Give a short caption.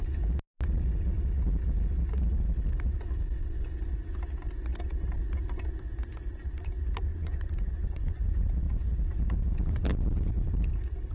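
Heavy rain on an outdoor camera microphone: a loud, constant low rumble with frequent sharp ticks of drops striking close to the mic.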